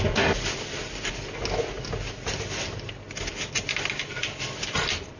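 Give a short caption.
Small kitchen knife cutting florets off a raw cauliflower's stem: crisp crunching and snapping.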